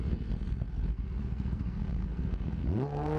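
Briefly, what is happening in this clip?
Sport motorcycle with an Austin Racing aftermarket exhaust being revved in repeated throttle blips, the engine note rising and falling again and again.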